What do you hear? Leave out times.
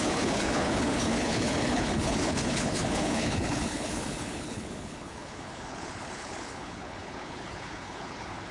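Freight train of loaded waste-container cars rolling past at close range: a continuous rumble and clatter of wheels on rail, with a faint wheel squeal at times.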